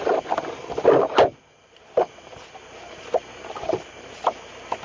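Close handling noise from skinning a catfish by hand: irregular wet rustling and scraping for about a second and a half, a short lull, then scattered short clicks and knocks.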